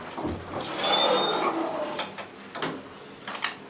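The doors of an old traction elevator being opened on arrival: a scraping, squeaky slide about a second in, then several sharp clicks of the latch and handle.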